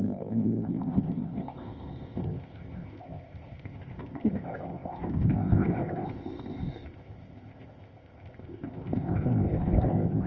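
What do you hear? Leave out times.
Scuba diver breathing through a regulator, recorded underwater.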